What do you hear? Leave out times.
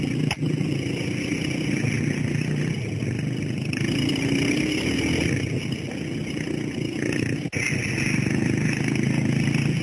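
Dirt bike engine running as heard from the rider's helmet camera, its pitch rising and falling as the throttle opens and closes over rough track.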